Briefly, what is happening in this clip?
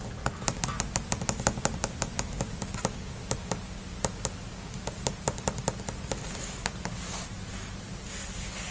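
Kittens playing: a rapid run of small clicks and scratches, such as claws on cardboard and floor.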